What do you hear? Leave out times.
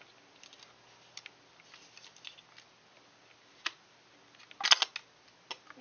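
Pentax ME 35mm SLR being handled: scattered light clicks and taps of fingers on its metal body and controls.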